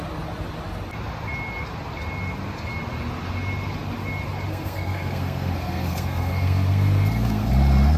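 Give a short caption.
Car engines running and revving as cars move through a parking area.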